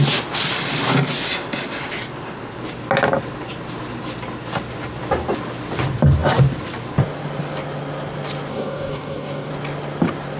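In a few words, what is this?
cardboard handling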